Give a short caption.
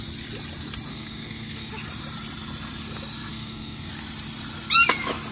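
Steady hiss of water from a hose spray nozzle during fish cleaning, with a sharp knock or two, like a fillet knife hitting the plastic cutting board. Over it come a few short, high calls that fall in pitch, one after another.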